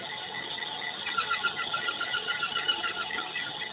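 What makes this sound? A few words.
falcon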